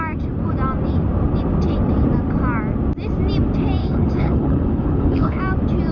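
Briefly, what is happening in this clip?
Steady low road and engine rumble inside a moving car's cabin, with short snatches of a woman's high voice now and then.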